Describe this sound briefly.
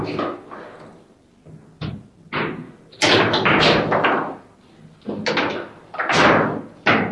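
Foosball (table football) game in play: the ball is struck by the rod figures and rebounds off the table walls. The result is a string of sharp, irregular knocks and clacks, each with a short ringing tail.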